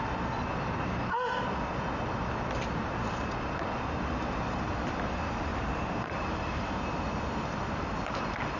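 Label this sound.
drill commands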